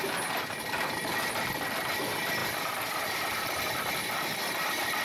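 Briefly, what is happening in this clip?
Anchor chain running out from the boat's windlass and over the bow roller as the anchor is dropped: a steady metallic rattle.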